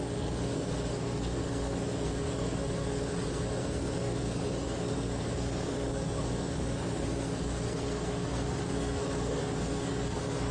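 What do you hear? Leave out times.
Fire truck engine running steadily close by, with a low, even throb and a constant hum.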